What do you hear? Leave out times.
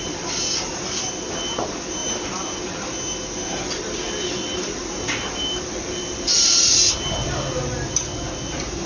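Factory-floor ambience: a steady hum with faint short beeps repeating now and then.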